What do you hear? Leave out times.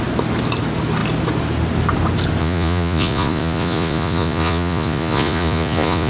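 A person quietly chewing a mouthful of garlic bread, with faint wet mouth clicks scattered throughout, over a low steady hum.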